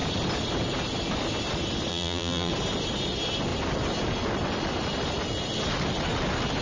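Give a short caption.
Loud, steady rush of wind across the microphone, with a vehicle's running noise underneath.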